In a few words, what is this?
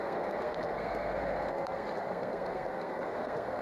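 footsteps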